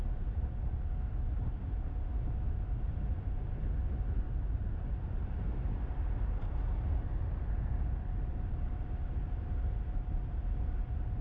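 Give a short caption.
Wind rushing hard over the microphone of a 3000-watt DIY electric bike ridden at a steady fast cruise, with the electric motor's steady, unchanging whine beneath it.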